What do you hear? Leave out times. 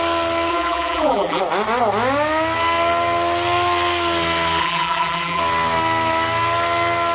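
Dual-action (DA) sander with a 180-grit disc sanding a car door, feather-edging around sanded dents.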